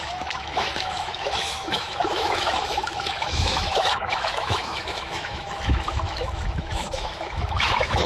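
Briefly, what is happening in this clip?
Water lapping and splashing right at the surface, with several seals swimming and splashing close by.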